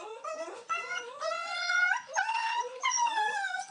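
German Shepherd puppy crying and whining while held and dosed with wormer: a string of short rising whines, then longer, louder cries that climb in pitch, ending in a long wail that slowly falls away near the end.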